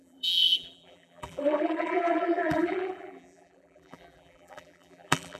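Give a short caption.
Referee's whistle blown in three short blasts, between them loud drawn-out shouts.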